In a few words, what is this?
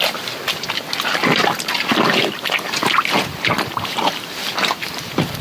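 footsteps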